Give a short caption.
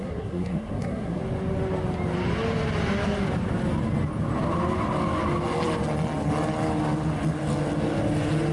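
Citroën 3CV race cars' air-cooled flat-twin engines running hard as a pack goes by. Several engine notes overlap, rising and falling in pitch.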